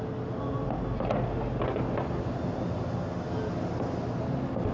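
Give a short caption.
Distant aerial fireworks bursting.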